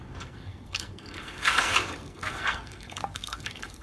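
Water dripping and splashing back into a tub as a bundle of steel-cable wolf snares is lifted out of it. Scattered short drips, with a louder splash near the middle.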